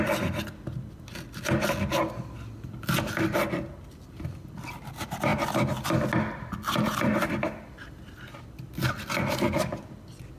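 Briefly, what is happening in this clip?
Kitchen knife cutting a red bell pepper on a wooden cutting board: irregular runs of crisp slicing strokes and knocks of the blade on the board, with short pauses between.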